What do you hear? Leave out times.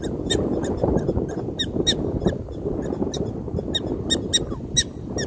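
Prairie dogs giving many short, sharp, high-pitched chirping barks, repeated irregularly across the colony, over a low, uneven rush of noise.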